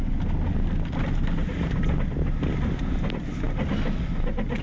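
Vehicle driving slowly along a dirt road, heard from inside the cab: a steady low rumble of engine and road, with the crackle of tyres on the dirt surface.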